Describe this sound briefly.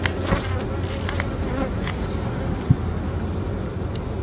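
Honeybees buzzing around an open hive in a steady hum, with a few sharp clicks.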